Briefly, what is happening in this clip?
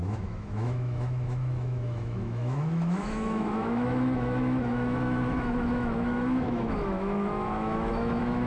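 Rally car engine heard from inside the cabin, accelerating hard.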